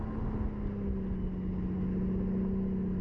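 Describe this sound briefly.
Mercedes CL 600 twin-turbo V12 with a RENNtech tune and straight-piped exhaust, running as the throttle varies.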